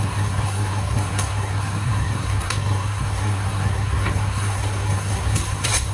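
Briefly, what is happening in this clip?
Vegetable fried rice being stir-fried in a nonstick wok with a silicone spatula: scattered light taps and scrapes of the spatula against the pan.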